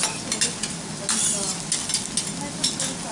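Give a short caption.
Wagyu beef steaks sizzling on a steel teppanyaki griddle: a steady frying hiss broken by scattered sharp pops and clicks.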